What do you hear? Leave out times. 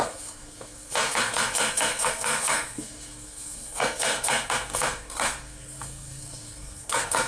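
A kitchen knife thinly slicing shallots on a wooden cutting board.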